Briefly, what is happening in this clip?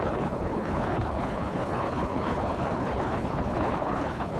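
A steady stream of cars and pickup trucks driving past on a wet road: engines and tyre noise off the wet pavement, mixed with wind buffeting the microphone.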